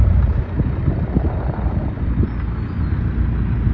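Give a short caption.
Low, uneven rumble of street noise, with no voices.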